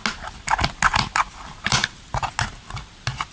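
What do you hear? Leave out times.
Handling noise of die-cast toy cars and their cardboard packaging.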